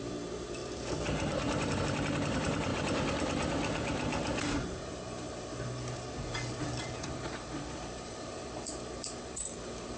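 Pfaff 463 industrial lockstitch sewing machine stitching at a fast, even rate for about three seconds, stopping with one sharp click. Near the end come three quick sharp snips from thread snips.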